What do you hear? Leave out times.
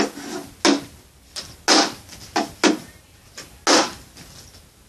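Plastic water bottle being flipped and knocking down on a wooden dresser top.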